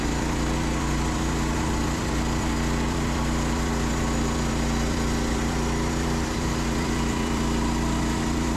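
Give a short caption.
Frontier OS27 portable bandsaw mill running at a steady pitch with its band blade sawing through a log as the head is pushed along.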